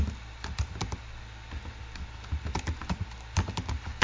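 Computer keyboard typing: irregular keystrokes, with a short lull in the middle.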